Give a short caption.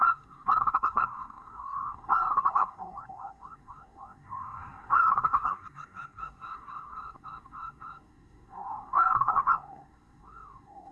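Zebra dove (perkutut) singing: repeated loud bursts of rapid staccato cooing notes, each ending in a lower falling coo, with softer trilled coos between the bursts.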